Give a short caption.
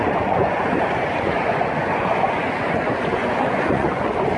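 Steady rushing noise of wind buffeting the microphone, mixed with the sound of passing road traffic.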